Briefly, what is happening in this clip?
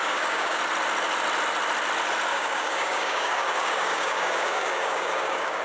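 Ferguson TEA20 tractor's four-cylinder petrol engine idling steadily as it warms up after a cold start.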